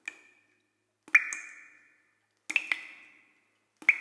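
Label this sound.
strikes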